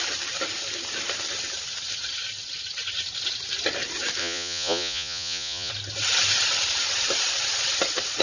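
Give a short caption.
Garlic and chopped tomato frying in hot oil in a wok, with a metal spatula scraping and tapping the pan.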